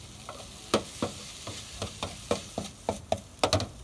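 Stir-frying noodles in a wok: a metal spatula strikes and scrapes the pan about a dozen times in quick, irregular strokes, over a steady sizzle.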